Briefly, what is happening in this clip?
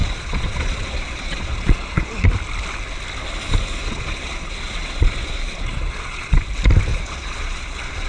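Sea water rushing and spraying over a person riding prone on a board at speed, with irregular hard thumps and slaps as water and board hit the surface.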